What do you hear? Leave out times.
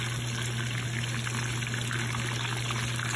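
Breaded patties frying in hot oil in a pan.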